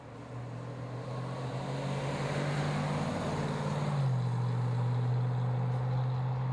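1970 Ford Mustang Mach 1's 351 Cleveland V8 through its dual exhaust, driving by. The engine note grows louder as the car approaches, drops in pitch as it goes past about halfway through, and cuts off suddenly near the end.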